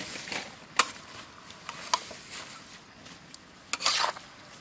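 Metal spatula clinking and scraping against a steel wok while stir-frying shellfish, over a light frying hiss. A few sharp clinks come about a second apart in the first half, and a longer scrape comes near the end.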